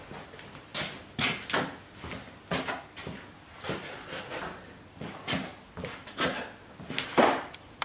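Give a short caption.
Spanners being fetched and handled.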